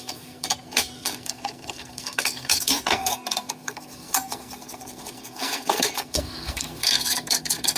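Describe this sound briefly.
Irregular light clicks and taps of small machine screws, a hand screwdriver and a plastic fan frame being handled as a computer fan is screwed onto a radiator. A faint steady hum runs underneath.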